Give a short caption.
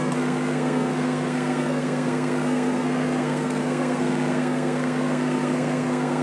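A steady hum at several fixed pitches over an even hiss, from a running fan or electrical appliance, unchanging throughout.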